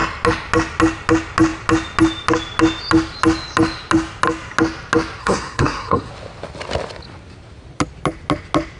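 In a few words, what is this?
hatchet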